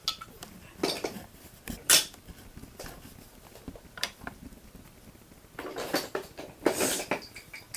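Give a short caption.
Hands handling wooden toy railway pieces: scattered wooden clicks, knocks and rustles at an uneven pace.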